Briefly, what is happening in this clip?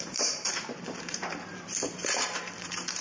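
Clear plastic shrink wrap crinkling and crackling as it is peeled off a phone's cardboard box, in a run of sharp crackles with quieter rustling and box handling between them.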